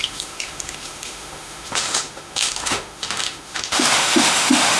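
Dark bulgogi marinade poured onto sliced raw beef in a bowl, with small wet ticks and splashes. About four seconds in, thinly sliced marinated beef starts sizzling loudly in a hot frying pan as it is stir-fried, with light regular knocks about three times a second.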